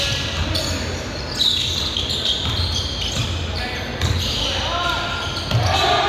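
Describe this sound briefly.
Basketball game on a hardwood gym floor: a ball bouncing with repeated low thumps and short high squeaks of sneakers on the court, with players' distant voices.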